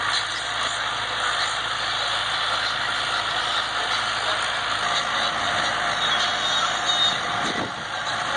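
Massey Ferguson tractor's diesel engine running steadily under load while it pulls a disc harrow through ploughed soil.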